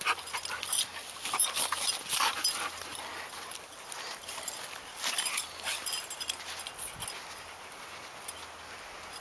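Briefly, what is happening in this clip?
Dogs play-fighting on sandy ground.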